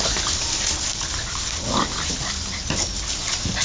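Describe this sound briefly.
German shorthaired pointer puppies giving a few short whimpers.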